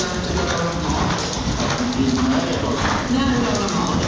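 Hoofbeats of a ridden grey pony on the sand footing of an indoor riding arena, a steady run of dull strikes, with a voice talking over them.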